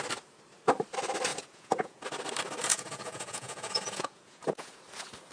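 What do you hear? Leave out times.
Handling of wooden poles and branches: bursts of scraping and rustling broken by sharp wooden knocks as poles are set against a shelter frame.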